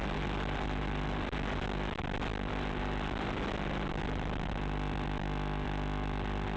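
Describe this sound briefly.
An FPV drone's motors and propellers buzzing continuously, loud and distorted, as picked up by the onboard camera.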